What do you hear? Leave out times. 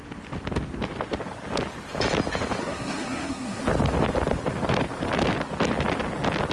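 Wind buffeting the microphone in gusts on the open upper deck of a moving bus, with the rumble of the bus and traffic underneath.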